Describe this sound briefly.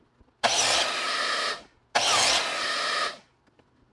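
Delta miter saw crosscutting wooden boards, about a dozen cuts one after another.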